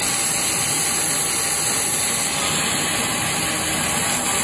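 CNC milling machine running a half-inch solid carbide end mill on a finish pass through a keyway slot in a 1018 steel hub: a steady hiss of machining, easing slightly about halfway through.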